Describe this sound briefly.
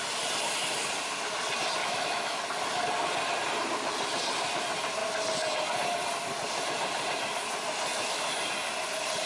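Passenger coaches of an intercity through train, 25T type, rolling past close at speed: a steady loud rush of wheels on rail with faint wavering wheel tones.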